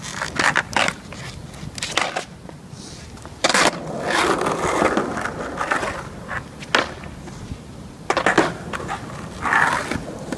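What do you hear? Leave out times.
Skateboard on an asphalt street, with repeated sharp pops and clacks as the tail snaps and the board and wheels hit the pavement during half-cab flip attempts. Short stretches of the urethane wheels rolling come in between.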